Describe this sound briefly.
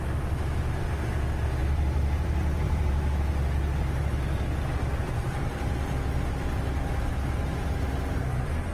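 Tata 3118 twelve-wheeler truck's diesel engine running under way, heard from inside the cab as a steady low drone.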